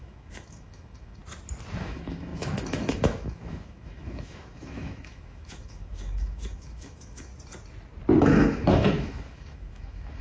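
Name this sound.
scissors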